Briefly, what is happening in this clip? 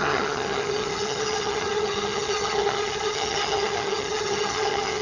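Amtrak Northeast Regional train passing at speed.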